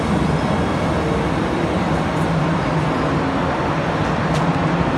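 SNCF Régio2N double-deck electric multiple unit pulling in along the platform: a steady rumble of wheels and running gear with a low hum.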